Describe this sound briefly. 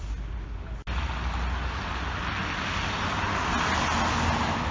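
City street traffic.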